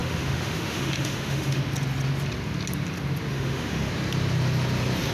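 Kittens eating from plastic bowls, with small scattered clicks of chewing and lapping, over a steady low rumble.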